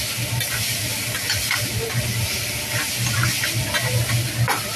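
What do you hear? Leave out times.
Fried rice sizzling on a hot steel teppanyaki griddle while a metal spatula and fork chop and scrape it.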